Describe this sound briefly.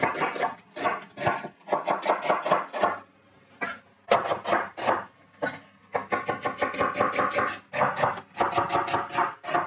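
Chef's knife slicing an onion into thin strips on a wooden cutting board.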